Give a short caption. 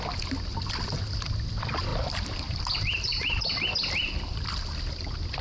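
Kayak paddle strokes splashing and dripping in the water.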